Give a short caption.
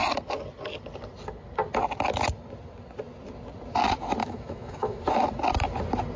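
A run of short, irregular scrapes and scratches.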